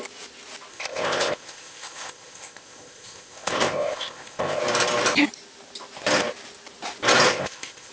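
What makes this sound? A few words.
sewing machine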